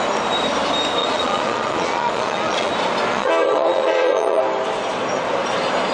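Steady engine noise from tracked side-boom rerailing machines lifting a derailed hopper car. About three and a half seconds in, a horn with several pitches sounds once for a little over a second.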